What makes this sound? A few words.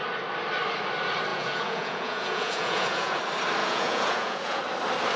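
jet engine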